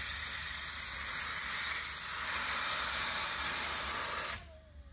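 Steam locomotive venting steam: a loud, steady hiss that cuts off suddenly about four and a half seconds in.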